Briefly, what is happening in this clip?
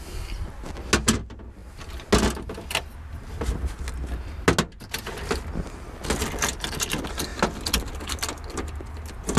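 Bolts being taken out of a hybrid battery pack's metal cover with a ratchet and a cordless drill/driver: many clicks, metallic clinks and rattles of tools and loose bolts, over a steady low rumble.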